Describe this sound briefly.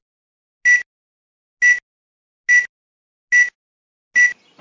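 Film-leader countdown.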